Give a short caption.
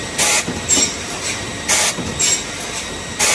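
Grecon Dimter OptiCut S 90 XL optimizing crosscut saw running with timber feeding through.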